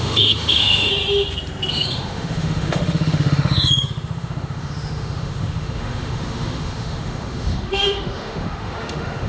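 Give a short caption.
Road traffic heard from a moving bicycle: motorcycle and car engines going by.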